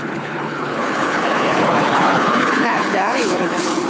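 A passing road vehicle: a broad rushing noise that swells over the first two seconds and eases slightly near the end.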